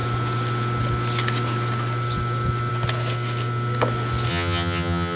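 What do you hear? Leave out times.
Photobook pages being turned by hand: a few brief, soft paper flips and rustles over a steady low hum.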